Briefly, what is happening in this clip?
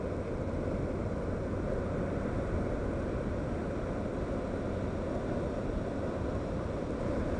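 Steady rushing noise of a quadcopter in flight: its propellers running, heard with wind over the microphone of its onboard camera.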